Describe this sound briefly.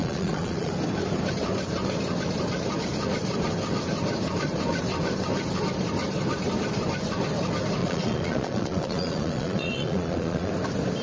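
Noodles stir-frying in a wok over a high gas flame: a steady hiss of sizzling and burner, with the metal ladle clattering against the wok now and then.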